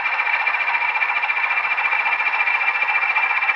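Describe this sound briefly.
Model Class 20 diesel locomotive's DCC sound decoder playing a Legomanbiffo Class 20 engine sound through a slim iPhone-type speaker as the model runs: a thin diesel running sound with little bass and a steady high tone through it, growing louder as the loco comes closer.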